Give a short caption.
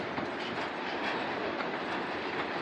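Freight train passing, hauled by an ET41 twin-unit electric locomotive and made up of covered steel wagons. The wheels clatter over rail joints and the wagons rumble steadily as the train goes by.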